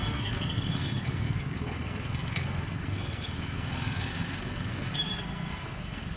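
Steady low rumble of street traffic, with a few short high-pitched tones, like distant horn toots, over it.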